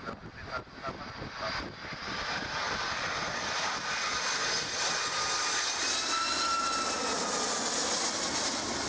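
Boeing 757 jet airliner on low final approach with its landing gear down, passing close: gusty wind buffets the microphone at first, then the jet engine noise builds from about one and a half seconds in and holds, with a high engine whine that bends slowly in pitch.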